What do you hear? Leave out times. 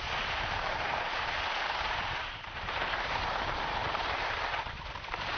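Skis scraping across snow in three long stretches, one per turn, with short breaks between them. Wind rumbles on the microphone underneath.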